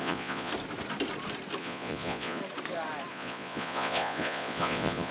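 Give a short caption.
Hoofbeats of a single horse trotting in harness on the arena footing.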